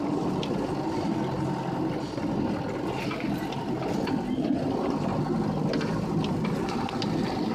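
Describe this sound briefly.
Steady running noise of an off-road vehicle driving slowly over a rough dirt track, heard from inside the cab.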